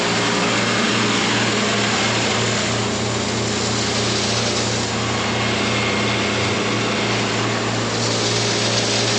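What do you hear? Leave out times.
Tractor engine running steadily, with a steady rushing noise over it.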